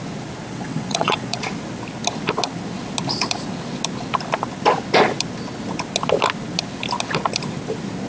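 Irregular, sharp clicks of a computer mouse, more than a dozen spread unevenly over several seconds while a 3D scan is dragged and rotated on screen, the loudest about six and a half and seven and a half seconds in.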